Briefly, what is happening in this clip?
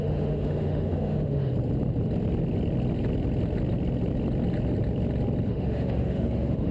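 The Ford flathead V8 of a 1952 Streets Manning Special race car, heard loud from on board as it drives at low speed.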